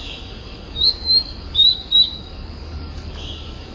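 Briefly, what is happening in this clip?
Northern cardinal nestlings' begging calls at the nest.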